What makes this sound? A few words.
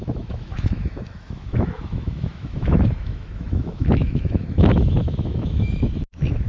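wind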